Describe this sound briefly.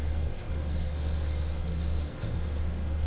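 A few sharp clicks and knocks.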